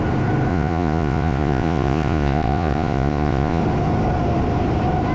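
A vehicle running steadily: a constant low hum with a steady high whine over it.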